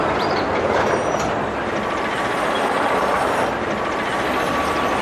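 Steady rushing background noise with no clear source, with a faint, broken high tone coming in about one and a half seconds in.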